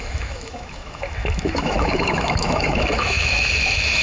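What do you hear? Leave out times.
Scuba breathing heard underwater.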